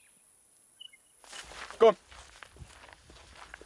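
A voice calls "Come" once, about halfway through, over faint outdoor rustling and steps. Before that there is a brief quiet stretch with a couple of faint high chirps.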